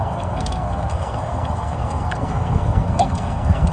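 Hoofbeats of a horse moving away across grass turf.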